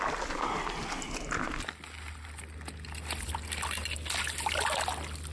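Rustling for about two seconds, then light splashes and trickling water as a small rainbow trout flops in a landing net held in the shallows.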